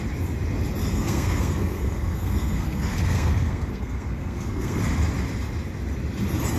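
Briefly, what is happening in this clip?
Freight train of double-stack container well cars rolling past close by: a steady low rumble of steel wheels on rail, with repeated clacks as the wheels pass over the rails.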